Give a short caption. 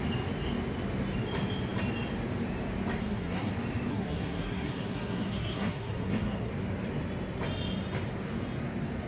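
Indian Railways passenger coaches running past on the track, a steady rail rumble with wheels clattering over the rail joints.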